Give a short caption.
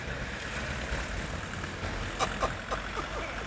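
Wind buffeting the microphone.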